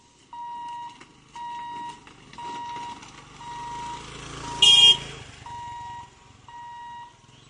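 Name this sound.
level crossing alarm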